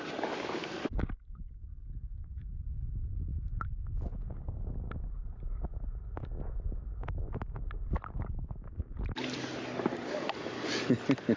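Camera microphone submerged while a hand holds a crappie in the water: a muffled low rumble of water against the housing with scattered small clicks and knocks, lasting about eight seconds. Near the end the sound opens back up as the camera comes out of the water.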